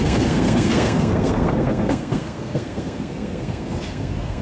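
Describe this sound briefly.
Train running along the track, heard from on board: a steady rumble with wheels clicking over rail joints and points.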